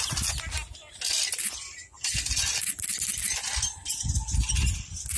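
Irregular scrapes and clinks, then from about two seconds in low, uneven bumping and rubbing of fingers over the phone's microphone as the phone is handled.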